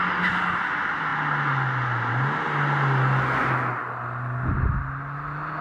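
A Ford Fiesta ST hot hatch driving past on a country road. The engine note holds steady, dips about one and a half seconds in, then comes back up, over tyre and road noise that fades as the car goes by. A brief low rumble comes near the end.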